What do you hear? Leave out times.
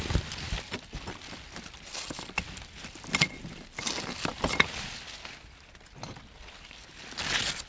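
Leather boots stepping over rough lava stones among grapevines: irregular scuffs and sharp knocks, with vine leaves rustling in between.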